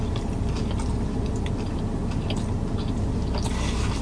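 A person chewing a big mouthful of bacon cheeseburger, with small soft clicks and squelches scattered throughout, over a steady low hum.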